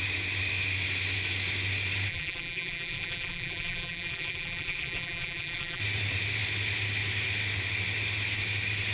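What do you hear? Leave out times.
Snowmobile running at a steady cruising speed along a packed trail, a constant engine drone with a steady hiss over it and no change in pace.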